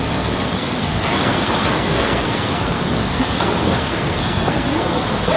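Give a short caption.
Shallow river rushing over rocks in a steady wash.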